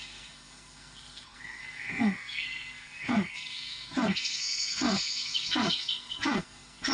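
A series of short animal-like calls, each falling steeply in pitch, starting about one and a half seconds in and repeating roughly once a second, closer together near the end, over a thin high whistling tone.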